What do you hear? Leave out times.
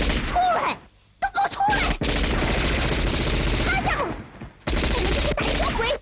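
Four long bursts of rapid automatic gunfire from submachine guns, with brief gaps between them.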